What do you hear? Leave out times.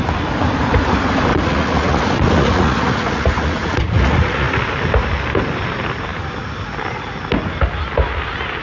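Distant aerial fireworks shells bursting.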